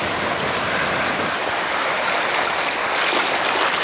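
Flash-flood water rushing through a storm wash: a steady, churning rush of fast muddy water, growing brighter and hissier about three seconds in.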